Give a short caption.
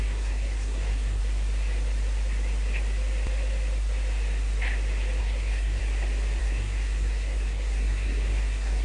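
A boat's engine running steadily, a constant low drone with a hiss of wind and water over it.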